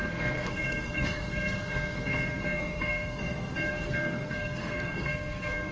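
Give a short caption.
Container wagons of a long freight train rolling past, a steady rumble with wheel noise.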